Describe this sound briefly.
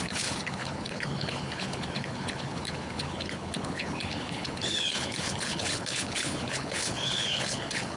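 Porcupine gnawing and chewing a crisp apple held in its paws: a fast, irregular run of crunchy bites and clicks. A few short falling chirps sound in the background.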